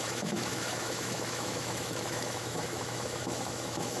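Chicken broth and vegetables bubbling in a frying pan as a spoon stirs them, with a pot of pasta water boiling alongside. A few light knocks of the spoon against the pan, one about half a second in and two near the end.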